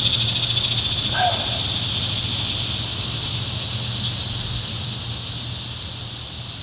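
A steady, high-pitched chorus of insects, pulsing about twice a second, with a faint low hum underneath.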